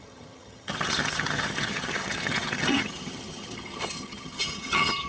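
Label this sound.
samovar fire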